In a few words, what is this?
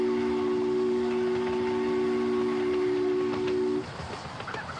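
steam whistle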